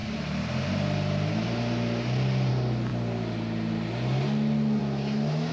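Small motorboat's engine running loudly, its pitch shifting up and down several times as the revs change.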